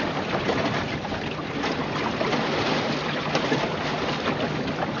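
Water rushing and splashing steadily along the hull of a small wooden sailing yawl making a good pace through choppy water, with wind blowing on the microphone.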